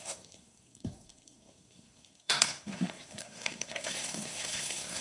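Silicone spatula stirring baking soda into hot macadamia-nut brittle candy in a glass mixing bowl. After a quiet start with a single tap about a second in, scraping and a steady hiss begin suddenly about halfway through as the candy foams up, reacting with the soda.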